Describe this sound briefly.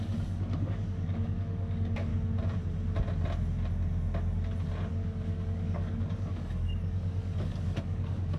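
Hidromek 102B backhoe loader's diesel engine running steadily under digging load as the backhoe arm excavates a trench, with a steady whine over the engine note and a few knocks.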